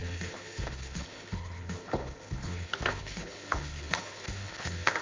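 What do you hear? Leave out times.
Chopped eggplant sizzling in hot oil in a frying pan as a spatula stirs it.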